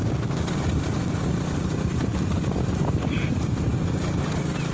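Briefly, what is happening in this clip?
Small motorcycle engine running at a steady road speed, with wind noise over it.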